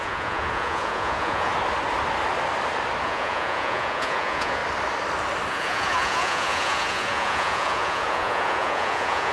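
Boeing 777-300ER's GE90-115B jet engines at taxi power, a steady roar as the airliner taxis.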